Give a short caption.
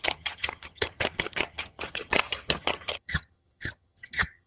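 Close-up crunching and chewing of a caterpillar biting into a leaf.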